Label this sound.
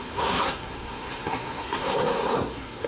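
leather stitching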